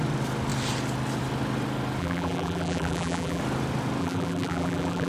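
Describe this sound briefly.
Steady low mechanical hum, like a motor running nearby, holding the same few low tones throughout, with a handful of brief scuffing noises over it.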